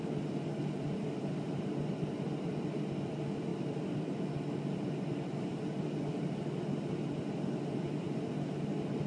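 Steady cabin noise inside a Boeing 737-500 taxiing on the ground, its CFM56-3 jet engines at low thrust giving a deep, even drone that holds the same pitch and level throughout.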